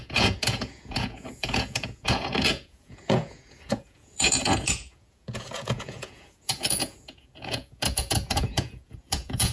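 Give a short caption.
Metal chainsaw parts being handled and fitted into an aluminium crankcase half on a workbench: two long runs of rapid clicking and rubbing.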